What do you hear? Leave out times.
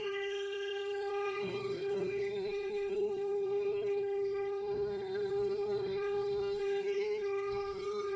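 Handheld wood router running at a steady high whine, its flush-trim pattern bit trimming the edge of glued-up plywood back to a template.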